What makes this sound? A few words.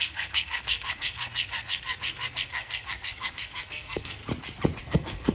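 fish toy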